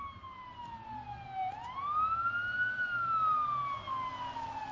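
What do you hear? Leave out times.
Fire truck siren in a slow wail: each cycle rises quickly.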